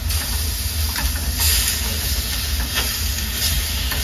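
Food sizzling on a hot hibachi cooking stone, a steady hiss with a few faint clicks of utensils.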